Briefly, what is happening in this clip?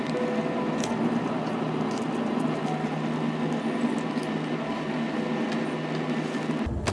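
A sheet of origami paper being folded and creased by hand, with faint crinkles and rubs over a steady background hum.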